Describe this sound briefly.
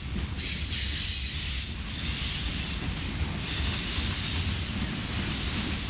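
Freight train cars rolling past with a steady low rumble, high-pitched wheel squeal that comes and goes, and a few sharp knocks.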